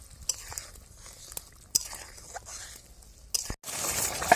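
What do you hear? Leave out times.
Curry gravy of onion, tomato and spices sizzling in a wide kadai while a metal ladle stirs it, with scattered clicks of the ladle on the pan.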